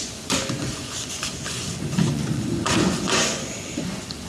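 Slime being stretched and squeezed by hand: soft sticky handling noise with sharp clicks, one about half a second in and two close together about three seconds in.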